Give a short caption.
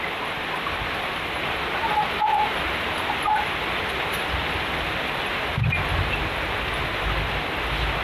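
Steady rain hiss.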